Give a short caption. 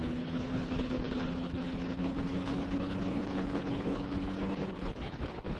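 Dirt bike engine running under load.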